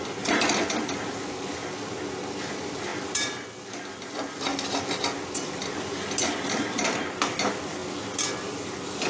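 Pumpkin cubes and ground spices frying in oil in a steel kadai, with a metal slotted spatula scraping and clinking against the pan as the masala is stirred and fried down. Light sizzling runs under the irregular scrapes.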